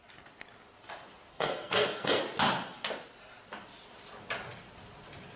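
Metal locker being handled: a quick run of loud knocks and clunks about one and a half seconds in, then a few fainter knocks.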